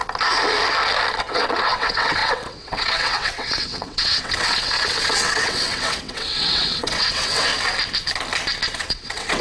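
A long twisting balloon being blown up by mouth, its latex squeaking and rubbing as it pushes out through fingers wound in a figure-eight. There are a few short breaks, where the blowing pauses for breath.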